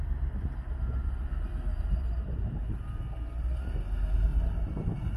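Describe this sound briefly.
Loaded dump truck's diesel engine rumbling as it drives off over rough dirt, its steel body rattling and clanking. It fades as the truck pulls away.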